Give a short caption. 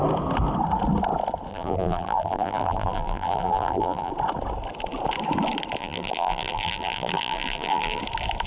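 Underwater sound picked up by a camera held below the surface: muffled gurgling and sloshing of water, with irregular soft thumps and a steady scatter of faint crackles.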